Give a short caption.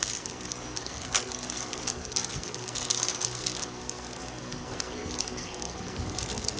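Small clear plastic bag crinkling and rustling in the fingers as it is worked open, a dense run of small crackles.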